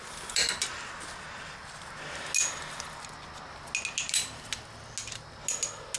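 Metal hand tools clinking as they are handled and set down. Irregular sharp clicks come a few at a time, with a quick cluster of four or five a little past the middle.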